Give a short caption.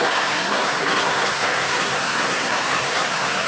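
Steady rushing of a small waterfall and stream.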